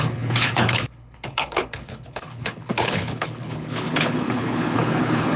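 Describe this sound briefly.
Metal door latches on a steel-sided wood-drying kiln clicking and clanking as they are worked open.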